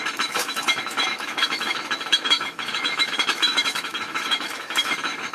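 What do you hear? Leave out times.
A rapid metallic rattle with a steady high whine.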